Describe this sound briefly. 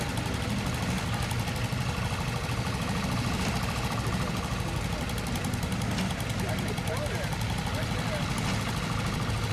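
Small garden tractor engine running steadily at low throttle, a constant low hum, as the tractor creeps up onto a teeter-totter balance board.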